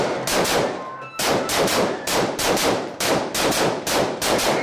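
Celebratory gunfire: a rapid, loud run of single shots, about three a second, with a brief pause about half a second in before the shooting resumes.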